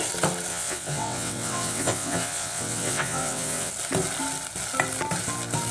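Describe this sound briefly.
Tomatoes and green chillies sizzling in hot coconut oil in a clay pot, stirred with a steel ladle: a steady frying hiss with scattered clicks and scrapes of the ladle against the pot.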